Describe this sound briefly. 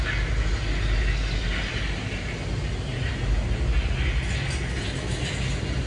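Boat ride's drive mechanism running: a steady low rumble with a light ratcheting clatter as the ride boat moves along its water channel through the tunnel.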